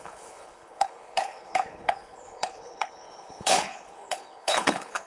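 A hammer striking the old outer CV joint on a Peugeot driveshaft to drive it off the shaft's splines: about a dozen sharp metallic knocks at an uneven pace, the loudest near the middle.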